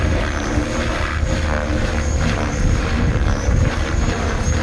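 Electric 600-size RC helicopter (HobbyKing HK-600, 1500 kV motor on 6 cells) in hard aerobatic flight: rotor blades swishing with a steady high whine that wavers slightly in pitch as the load changes.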